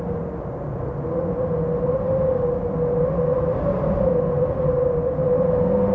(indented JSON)
{
  "title": "Wind singing in a metal fence.",
  "date": "2011-11-25 16:46:00",
  "description": "Wind is one of the perpetual features of the huge open space that is currently Tempelhof Airport. Plans are currently being drawn up for its re-development in the near future",
  "latitude": "52.48",
  "longitude": "13.40",
  "altitude": "41",
  "timezone": "Europe/Berlin"
}